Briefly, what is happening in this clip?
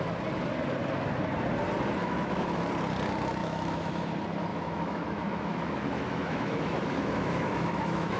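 Racing kart engines running on the circuit: a steady high-pitched drone that wavers up and down as the karts lap.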